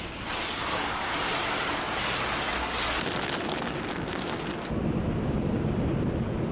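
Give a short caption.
Automatic car wash heard from inside a pickup's cab.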